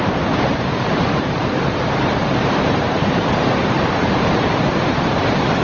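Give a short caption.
White water of large river cascades and rapids pouring over rock ledges: a loud, steady rush of falling water that holds at the same level throughout.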